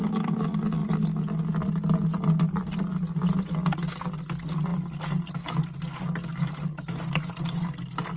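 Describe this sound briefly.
Vinegar poured from plastic bottles into a large empty plastic drum.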